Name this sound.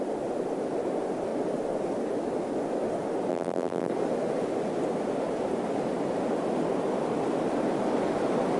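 noise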